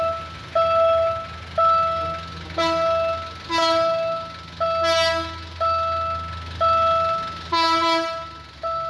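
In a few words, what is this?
crossing bell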